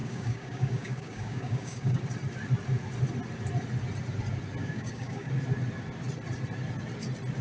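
Steady low hum and uneven rumble inside an enclosed Ferris wheel gondola during the ride, with a few faint clicks.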